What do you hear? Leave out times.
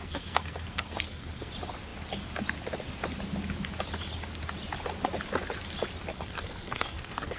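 Light rain falling, heard as faint, irregular ticks of drops landing close by, over a faint steady low hum.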